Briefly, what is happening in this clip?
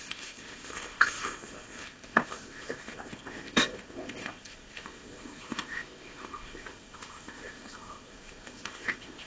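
A metal spoon clinking and scraping against a plastic bowl as salt and spice are sprinkled over small green fruits and stirred through them. Scattered light taps.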